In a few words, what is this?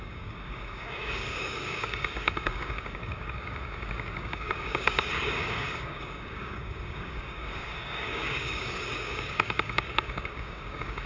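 wind noise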